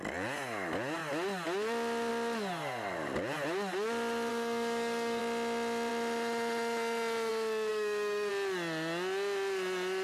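Husqvarna 550XP Mark II two-stroke chainsaw blipped up and down a few times, then held at a steady full-throttle whine. In the last couple of seconds its pitch drops and wavers as the chain bites into a thick log under load.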